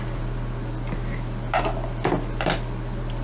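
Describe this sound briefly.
Small metal hand tools, locking forceps and flush cutters, being handled on a cutting mat.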